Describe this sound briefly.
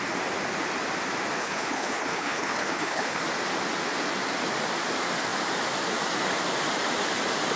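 Rushing white water of a small rocky waterfall cascading over rocks.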